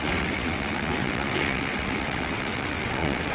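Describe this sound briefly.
Freight train of box vans rolling slowly past, with a thin steady wheel squeal and a few clacks over the rail joints.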